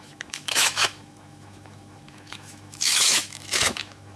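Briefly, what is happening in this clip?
Shiny paper-and-foil wrapper of a Panini football sticker packet being torn open and crinkled by hand, in four short crackly bursts.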